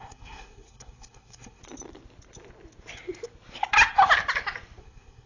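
A small dog whining and yipping close to the microphone, with a loud burst of high, wavering whines about three and a half seconds in, among soft clicks and snuffling as it licks at a face.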